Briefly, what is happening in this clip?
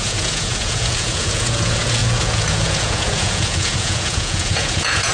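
Pork, Chinese long beans and mushrooms sizzling in a hot wok while a slotted spatula stirs and scrapes them.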